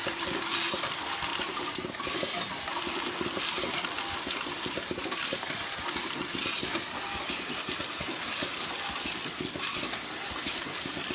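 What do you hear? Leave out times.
Automatic mothball counting and bagging machine running: a constant, irregular clatter and clinking of hard mothballs rattling through the feeder and counting chutes, over the steady mechanical running noise of the machine.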